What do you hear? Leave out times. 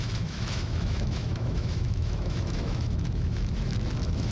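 Rain from a tornadic thunderstorm pelting a vehicle's windshield, over a steady, loud low rumble of wind.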